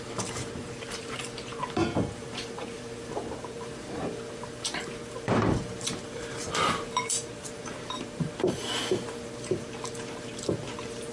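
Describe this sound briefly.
Wooden chopsticks clicking and knocking against a glass bowl while stirring and lifting black bean noodles, with eating sounds from the mouth. Scattered light clicks.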